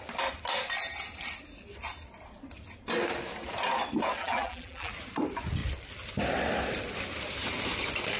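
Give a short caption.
Small metal candelabra fittings clinking and clattering against each other as the plastic bag holding them is handled and opened, with stretches of crinkling plastic.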